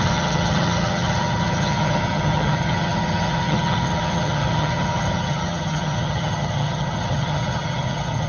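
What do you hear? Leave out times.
Tractor engine running steadily as it works a Vogel & Noot Arterra with a ProfiDrill 300 seed drill.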